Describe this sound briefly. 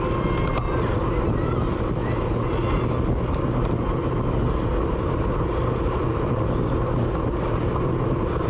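Steady wind rush buffeting the microphone of a GoPro mounted on a road bike at race speed in a criterium, with rolling tyre noise underneath.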